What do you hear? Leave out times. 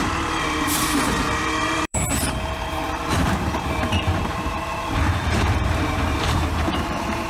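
Automated side-loader garbage truck's diesel engine running with a steady hydraulic whine that shifts in pitch as the arm grips, lifts and empties a trash cart, with knocks and clanks from the cart and arm.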